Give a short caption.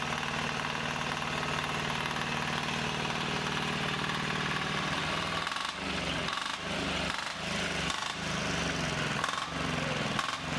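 Carver 10 hp single-cylinder air-cooled diesel engine running, freshly started.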